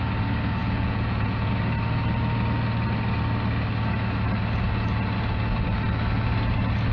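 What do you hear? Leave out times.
Engine of a swather converted into a snowblower, running steadily, with a thin whine over it.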